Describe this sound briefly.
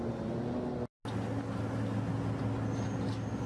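Heavy diesel engines of road-paving machinery running steadily, with a city bus passing. The engine note shifts abruptly several times.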